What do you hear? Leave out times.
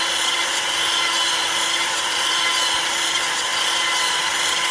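CNC router spindle with a long straight bit milling a wooden leg turned on a rotary axis: a steady spindle whine over the continuous noise of the bit cutting into the wood.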